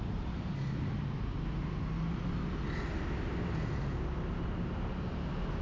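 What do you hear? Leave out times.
Rush-hour road traffic heard while riding a motorbike through it: a steady, loud low rumble of engines and road noise.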